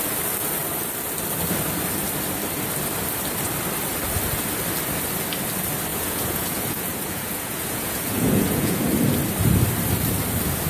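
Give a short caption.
Heavy rain pouring down in a thunderstorm, a steady hiss of rain and wind.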